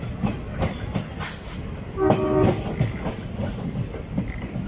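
Passenger train running along the track, heard from a coach: a steady rumble with wheels clicking over rail joints. About one and a half seconds in, a short horn note sounds from the hauling ALCo WDM3A diesel locomotive.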